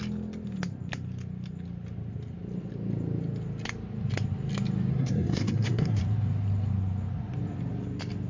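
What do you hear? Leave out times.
Irregular small clicks and scratches of the metal clip of a CRT high-voltage anode cap being scraped clean of rust by hand.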